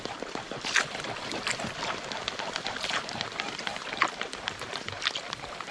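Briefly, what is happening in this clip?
Kayak paddle strokes from a SeaBird Victory HV sea kayak on calm water.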